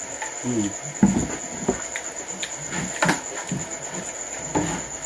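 A person eating instant noodles: slurping and chewing, with a metal spoon clinking against the plate about four times. A steady high insect trill runs underneath.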